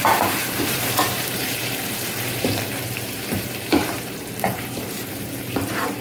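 Tomato puree and fried onions sizzling in a non-stick frying pan as a plastic spoon stirs and scrapes through them. There are short, sharp knocks of the spoon on the pan, the loudest about four seconds in, and the sizzle eases off a little.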